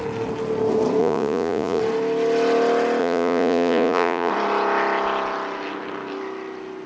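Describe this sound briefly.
The 1982 Jaguar XJR-5's 6.2-litre naturally aspirated V12 racing engine, loud under hard acceleration, with its pitch climbing.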